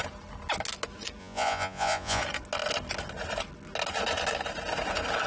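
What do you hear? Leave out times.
Screws being undone with a hand screwdriver and plastic cover panels being handled and lifted off a metal equipment chassis: a run of irregular clicks, knocks and scrapes.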